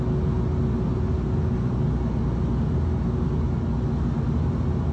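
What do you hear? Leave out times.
Cabin noise of a Bombardier Dash 8-Q200 in flight: the steady drone of its Pratt & Whitney PW123 turboprop engines and propellers, heard from a seat beside the propeller, a low rumble with several steady humming tones in it.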